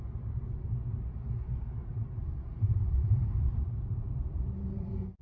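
A car being driven, its steady low road and engine rumble heard from inside the cabin, with a brief break about five seconds in.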